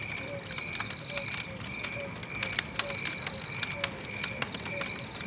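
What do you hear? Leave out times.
Campfire burning with a steady hiss and frequent sharp crackles and pops from the wood. Behind it, regular high calls repeat.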